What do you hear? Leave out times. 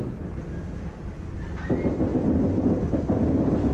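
Passenger coach wheels clattering over rail joints and yard points, heard from inside the KiSaHa 34 trailer coach.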